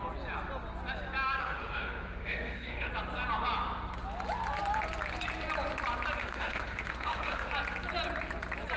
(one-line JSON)
{"title": "Jinan Rd, Taipei City - Nonviolent occupation", "date": "2013-08-18 22:42:00", "description": "Nonviolent occupation, To protest the government's dereliction of duty and destruction of human rights, Zoom H4n+ Soundman OKM II", "latitude": "25.04", "longitude": "121.52", "altitude": "11", "timezone": "Asia/Taipei"}